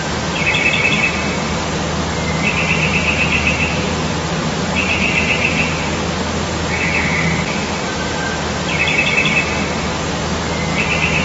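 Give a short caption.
A bird singing.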